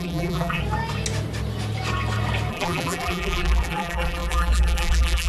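Kitchen knife sawing back and forth along a striped bass fillet on a plastic cutting board, cutting the meat from the skin. It makes a rapid, rhythmic scraping that grows louder in the last few seconds, over a low hum.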